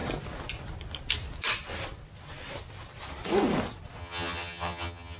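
Backpack hip-belt straps being handled and fastened: webbing and fabric rustling with a few sharp clicks, the loudest about one and a half seconds in as the buckle snaps shut, and a louder rustle of the straps being drawn tight about three and a half seconds in.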